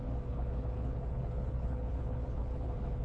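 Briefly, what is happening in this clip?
Massey Ferguson 7244 combine harvester running steadily while cutting wheat: a deep, even engine drone with a steady whine held on one pitch.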